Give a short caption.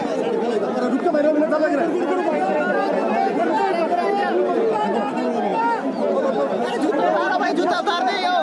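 Crowd chatter: many people talking over one another at once, close around the microphone, with no single voice standing out.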